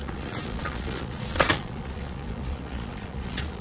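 Bubble wrap and plastic rustling and crinkling as a wrapped part is handled, with one short sharp snap about one and a half seconds in.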